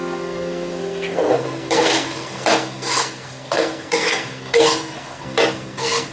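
Steel slotted spoon stirring chicken and tomato ketchup in a non-stick wok. The metal scrapes the pan in loud strokes about twice a second, starting about one and a half seconds in, over a light sizzle of frying.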